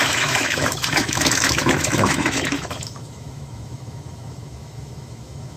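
Boiler water rushing out of the low-water cutoff's blowdown ball valve, a loud gushing hiss that stops suddenly about two and a half seconds in as the valve is shut, leaving a low hum. This is a blowdown of the probe-type low-water cutoff, draining it to test that the low-water light trips.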